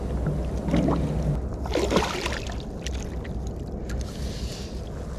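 Water splashing as a hooked largemouth bass thrashes at the surface and is scooped into a landing net, loudest about two seconds in, over a steady low rumble.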